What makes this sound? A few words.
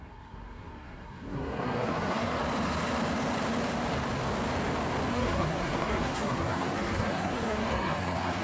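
train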